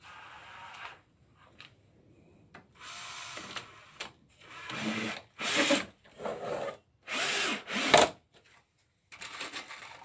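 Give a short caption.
Makita cordless drill-driver driving small wood screws into softwood, run in about seven short bursts with the motor speeding up and slowing down. Small clicks and knocks of handling fall in the pauses.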